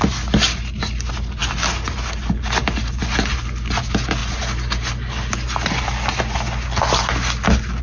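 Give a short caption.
Soft plastic crinkling and rustling as a clear vinyl planner cover is handled and a fabric A6 planner cover is worked into it, with scattered small clicks and a few sharper taps.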